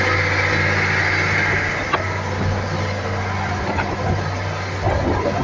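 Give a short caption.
An outrigger boat's inboard engine running steadily under way.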